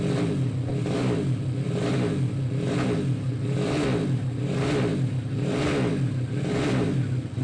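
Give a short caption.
Yamaha Vega ZR-based 200cc four-stroke engine with a swapped Mio cylinder, running.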